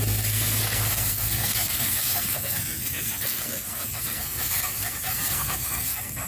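Small aspin dog panting in a quick, steady rhythm.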